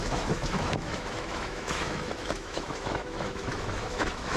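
Electric mountain bike rattling over rough off-trail ground, with frequent sharp knocks and clicks from the bike and tyres on dirt, and wind on the microphone.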